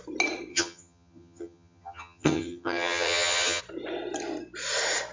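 A metal spoon scraping and clicking against a ceramic bowl, one sharp clink about two seconds in, with hissing breaths and chewing while eating very spicy fried rice.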